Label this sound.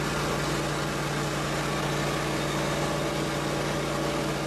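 engine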